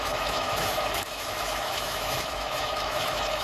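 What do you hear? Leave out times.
Chopped onion and squash cooking in a stainless-steel saucepan, giving a steady sizzle with fine crackling.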